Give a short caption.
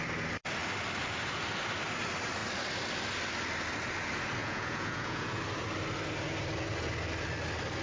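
Light single-engine propeller airplane's piston engine at takeoff and climb power, heard inside the cockpit: a loud, steady drone of engine, propeller and wind.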